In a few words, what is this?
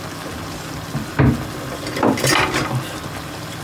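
cooking pan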